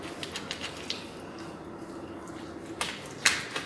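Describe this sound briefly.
Kitchen knife scraping and cutting along a raw salmon fillet: a series of short scrapes and clicks.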